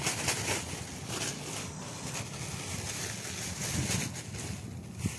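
Wind buffeting the phone's microphone: an uneven, gusting low rumble with a faint hiss.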